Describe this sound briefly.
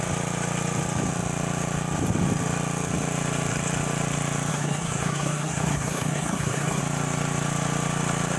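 Red rear-tine gasoline rototiller running steadily, its small engine under load as the tines work garden soil.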